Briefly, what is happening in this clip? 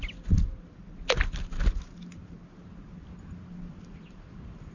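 Small sounds of an eastern bluebird on a concrete bird bath: a few sharp taps and clicks.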